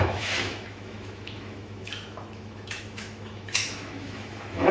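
Eating by hand at a table: scattered soft clicks and wet smacks of hands and mouths on rice ball and soup, with a breathy rush near the start and one sharp click just before four seconds in.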